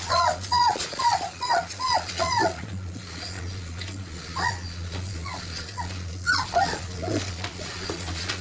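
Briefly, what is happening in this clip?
Four-week-old German Pinscher puppies whimpering.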